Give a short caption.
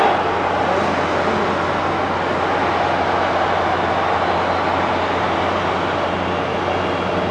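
Field-level ambience of a football match in an empty stadium.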